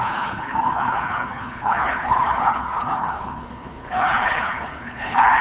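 A police car's roof loudspeaker playing a recorded spoken warning announcement, the voice thin, with little low end, coming in short phrases with gaps between them.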